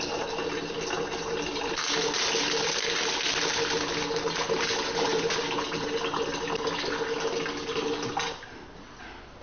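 Water running from an RO water purifier's faucet into a steel pot as its stored water is drained, with a steady tone in the stream. The sound turns louder and crackly about two seconds in, and the flow stops about a second before the end.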